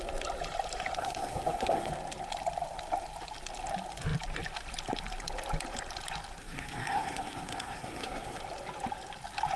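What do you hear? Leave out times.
Sea heard underwater through a submerged camera: a muffled, steady wash of water with many scattered small clicks and crackles.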